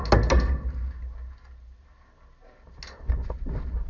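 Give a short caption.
Two quick clusters of sharp clacks and knocks.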